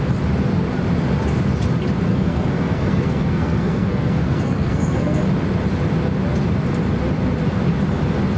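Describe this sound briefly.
Steady low rumble and hiss inside the cabin of a Boeing 767-300 airliner during pushback, with a faint steady hum above it.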